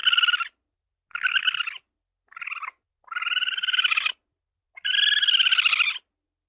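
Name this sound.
weasel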